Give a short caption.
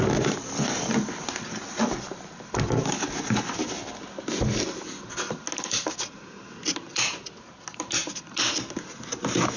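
Plastic housing of an Ambiano KM2014DGT food processor being handled by hand.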